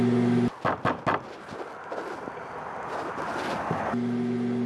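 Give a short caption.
Microwave oven running with a steady electrical hum.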